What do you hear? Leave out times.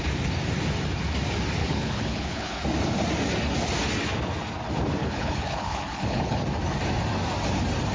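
Long freight train of covered goods wagons rolling past at speed: a loud, steady rumble with the clatter of wheels running over the rail joints.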